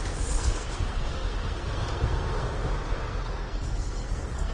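Wind buffeting the microphone: a steady low rumble with a hissing wash over it, no distinct events.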